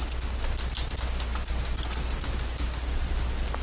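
Typing on a computer keyboard: a quick, irregular run of keystrokes as a short phrase is typed and Enter starts a new line, over a steady low hum.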